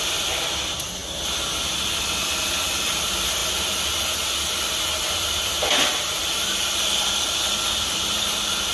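Steady mechanical hum and hiss, with one brief sharp sound about six seconds in.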